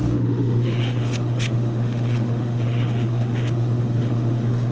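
Graphite pencil sketching on sketchbook paper: faint, light scratching strokes, over a steady low hum.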